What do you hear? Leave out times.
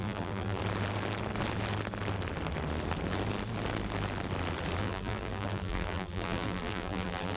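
Motor and propeller of the aircraft carrying the camera, running steadily as it takes off and climbs: a steady drone with wind on the microphone.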